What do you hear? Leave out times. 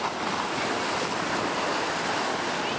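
Atlantic surf breaking and washing over a rocky volcanic shoreline: a steady rush of waves that swells and eases.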